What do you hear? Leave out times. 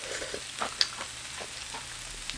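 Stir-fried chicken gizzards, onions and bell peppers sizzling on a hot electric griddle: a steady hiss with scattered crackles and pops. A few sharper clicks stand out.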